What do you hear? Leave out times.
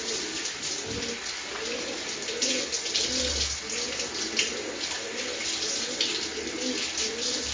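Kitchen tap running into the sink, water splashing steadily, with a low wavering gurgle underneath.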